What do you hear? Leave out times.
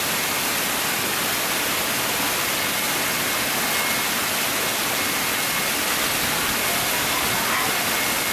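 Steady rush of running swimming-pool water, with a faint steady high whine behind it.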